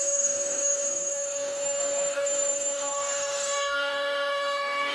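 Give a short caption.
CNC aluminium profile machining centre milling aluminium profile.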